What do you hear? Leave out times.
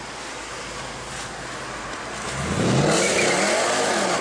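Car engine revving hard under acceleration, heard from inside the cabin.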